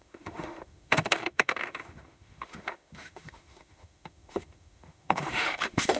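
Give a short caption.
Hard plastic clicks and rattles as the glovebox lid's damper strut is unclipped and the lid is handled.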